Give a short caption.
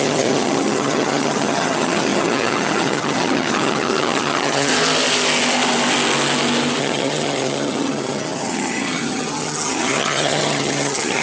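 Modified race cars' V8 engines running at racing speed on a short oval, several cars at once, their pitch rising and falling as they pass.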